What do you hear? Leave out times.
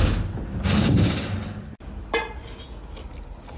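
Plates and serving dishes clinking as they are handled and set down on a table.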